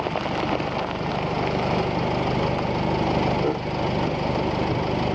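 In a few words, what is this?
engine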